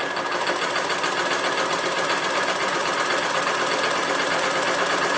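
A 1955 Singer 99K sewing machine running steadily as it stitches a seam, with a fast, even ticking of its needle mechanism.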